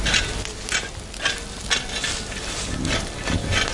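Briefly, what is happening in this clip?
Metal kebab skewers loaded with raw meat being handled and set into the soil beside a charcoal pit: irregular light clicks, scrapes and crackles.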